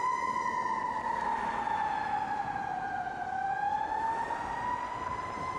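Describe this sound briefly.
Emergency vehicle siren wailing, rising and falling slowly.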